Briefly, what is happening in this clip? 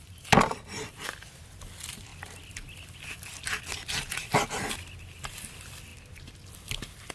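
Knife and cleaver cutting a cooked pig's head on a chopping board: blade scraping and slicing through skin and meat, broken by irregular sharp chops.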